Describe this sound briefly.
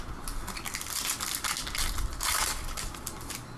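Upper Deck Champ's hockey trading cards being shuffled through by hand: card stock sliding and flicking against card in a series of short, irregular rustles.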